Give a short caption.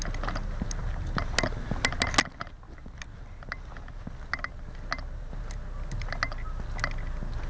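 A body-worn camera moves through dry grass.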